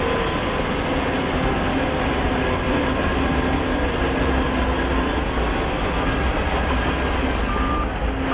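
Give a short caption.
Heavy diesel earthmoving machinery running and working.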